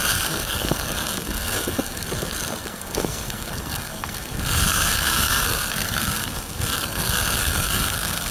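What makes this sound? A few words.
wind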